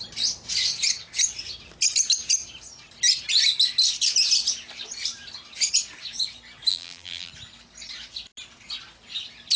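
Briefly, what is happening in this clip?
Rosy-faced lovebirds calling.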